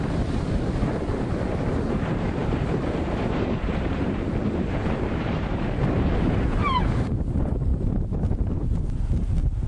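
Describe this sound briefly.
Wind buffeting the microphone.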